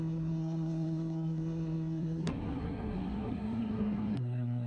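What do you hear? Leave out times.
Yamaha WaveRunner personal watercraft's four-stroke engine running steadily under way, with the hiss of water and spray. The engine pitch holds steady.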